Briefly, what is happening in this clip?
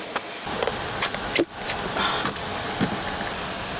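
Insects chirping steadily in the grass, a high continuous trilling.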